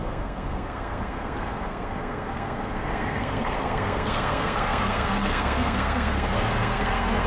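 A low rumble with a hiss over it, growing louder about three and a half seconds in and staying up.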